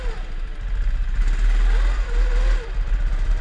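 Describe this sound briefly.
Drift kart motors running, their pitch rising and falling over and over as the karts speed up and slow down, over a constant deep rumble.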